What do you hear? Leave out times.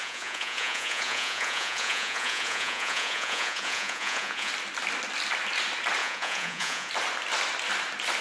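Audience applauding.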